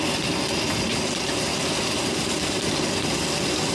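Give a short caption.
Five-layer pork belly (ogyeopsal) sizzling in its own fat on a round griddle pan, a steady hiss scattered with small crackles, over a steady low rumble.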